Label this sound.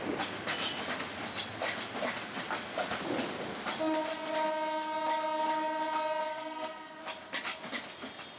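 train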